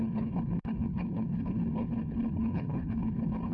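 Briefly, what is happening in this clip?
LMS Black 5 steam locomotive No 45407 running along the line, heard from its front buffer beam as a loud, steady running noise that doesn't let up.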